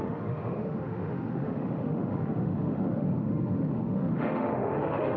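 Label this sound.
jet aircraft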